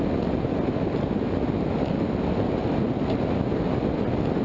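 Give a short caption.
Offshore powerboat running at speed on open water: a loud, steady rush of wind buffeting the deck-mounted camera, mixed with engine and hull-on-water noise.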